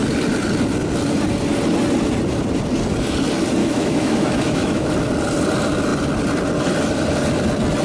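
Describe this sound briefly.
Diesel passenger train running, heard at an open carriage window: a steady rumble of wheels and engine mixed with wind.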